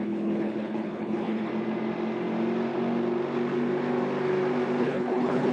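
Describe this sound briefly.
Twin Mercury Racing 1550/1350 engines of a Fountain 47 Lightning powerboat running hard at speed.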